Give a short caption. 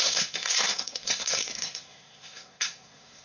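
A foil trading-card pack torn open by hand, its wrapper crinkling.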